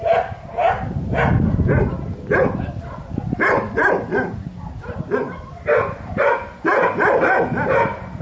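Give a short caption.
Dogs barking over and over, short barks coming in quick runs with brief pauses between them.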